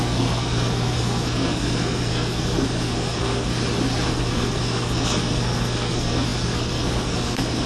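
Steady low hum of room noise, like a running fan or appliance, with two short sharp clicks near the end.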